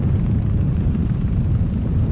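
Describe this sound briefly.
Freefall wind rushing over a skydiver's body-mounted camera microphone: a loud, steady low rush.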